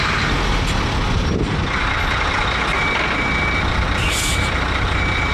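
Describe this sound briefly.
Diesel engine of a DAF LF75.360 dump truck running steadily as the truck moves slowly across the yard.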